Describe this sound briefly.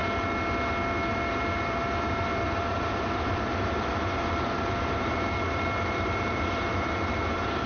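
Helicopter in flight, heard from on board: a steady engine and rotor roar with a constant high whine laid over it, unchanging throughout.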